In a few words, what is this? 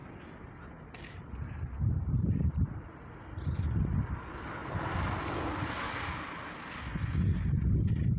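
wind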